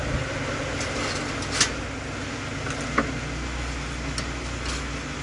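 Steady low background rumble with a few sharp clicks and knocks scattered through it, the loudest one near the end.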